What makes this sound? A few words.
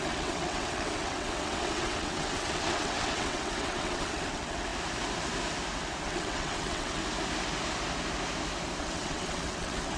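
cruise ship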